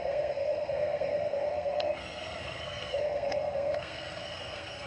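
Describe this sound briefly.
Huina RC excavator's electric gear motors whining in short runs as the boom and bucket move, starting and stopping several times.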